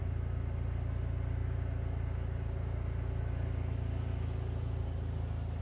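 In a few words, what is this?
car engine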